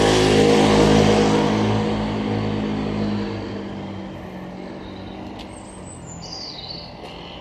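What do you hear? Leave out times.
A road vehicle drives past.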